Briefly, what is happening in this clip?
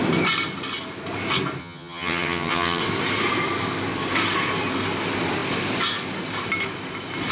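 Irregular metallic knocks and clinks as aluminium ceiling-fan housings are handled and seated in a multi-spindle drilling and tapping machine's fixture.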